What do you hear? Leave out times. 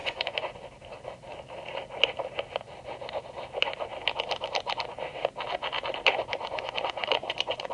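Thin wire pick scratching and ticking against the rotors inside an EVVA MCS magnetic rotor lock, heard amplified: a steady fine scraping full of tiny clicks.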